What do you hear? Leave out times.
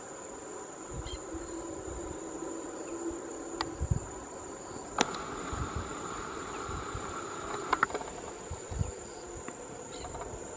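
Steady, high chorus of insects, cricket-like trilling, with a few soft low thumps scattered through it.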